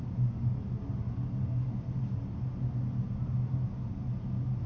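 A steady low rumble with no breaks or distinct events.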